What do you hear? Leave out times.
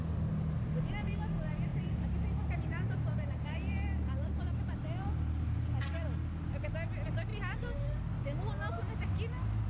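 City street sounds: road traffic running, with people talking in the background.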